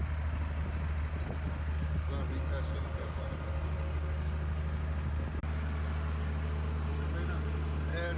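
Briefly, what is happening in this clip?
Diesel generator running with a steady low drone. It is carrying part of the load of an 11 kW solar-hybrid submersible pump.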